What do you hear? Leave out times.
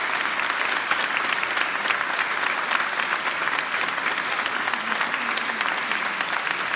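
A large audience applauding: dense, steady clapping that holds evenly without a break.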